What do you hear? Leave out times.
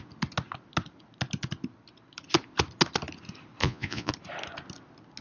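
Typing on a computer keyboard: a fast, irregular run of key clicks as a sentence is typed, with a couple of short pauses.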